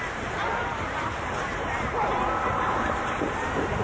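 Distant children's voices calling and shouting across a sledding hill, with one long drawn-out call a little past the middle.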